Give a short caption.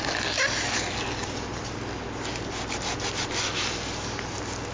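A long knife slicing through a block of bluefin tuna on a plastic cutting board: soft cutting and scraping sounds.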